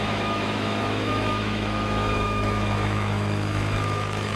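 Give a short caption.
Large scale RC model Boeing-Vertol CH-47 Chinook helicopter in flight: its two tandem rotors and drive make a steady drone, with a low hum and a thin, high, steady whine above it.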